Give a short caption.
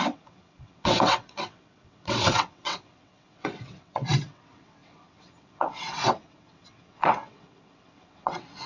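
Cleaver chopping fresh ginger on a wooden cutting board.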